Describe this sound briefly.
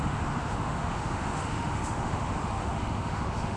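Steady outdoor background noise with a low rumble, with a few faint, short high chirps scattered through it.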